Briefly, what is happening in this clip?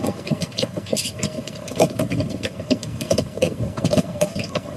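Hands working a ring light's tripod head and mount: irregular small clicks and rattles of the parts being fitted and turned.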